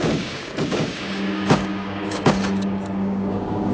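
Several scattered gunshots in a shootout, the two sharpest near the middle. From about a second in, a low, steady droning tone with overtones comes in and grows toward the end.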